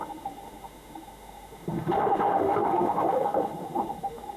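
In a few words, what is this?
air bubbles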